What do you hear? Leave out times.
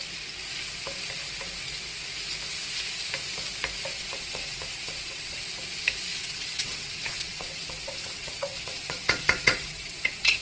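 Wooden spatula stirring and scraping ginger frying in oil in a stainless steel kadai, over a steady sizzle.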